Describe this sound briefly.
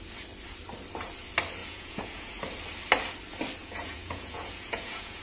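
Wooden spatula stirring vegetables frying in oil in an aluminium kadai: a steady sizzle with irregular sharp taps and scrapes of the spatula against the pan.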